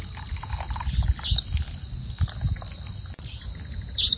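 Hot milk tea trickling from a steel saucepan through a strainer into a cup, over a low rumble. A steady high whine runs underneath, and two short high chirps come about three seconds apart.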